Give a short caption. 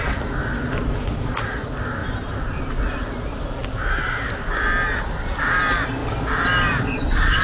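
Crows cawing repeatedly in runs of several quick caws.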